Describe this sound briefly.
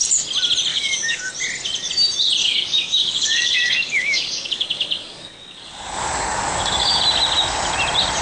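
Songbirds singing and chirping, many short calls and trills overlapping. Two abrupt cuts break the sound.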